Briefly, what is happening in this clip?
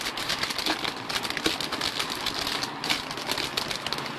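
Metallized plastic anti-static bag crinkling as hands handle it: a dense, continuous run of crackles and rustles.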